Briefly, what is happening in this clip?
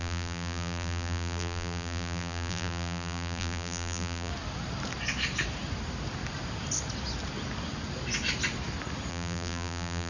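Outdoor insect drone, a steady high-pitched buzz, with a few short chirps scattered through it over a low rumble.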